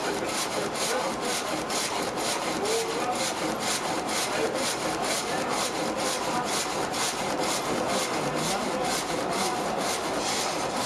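Vertical frame saw in a mill, its reciprocating blade cutting lengthwise through a log. It makes a steady rhythmic rasp of about three strokes a second.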